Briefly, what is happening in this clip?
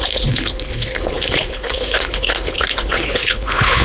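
Close-miked eating sounds: wet chewing, biting and lip-smacking on curried mutton and chicken eaten by hand, with meat being pulled off the bone, in many quick clicks and smacks.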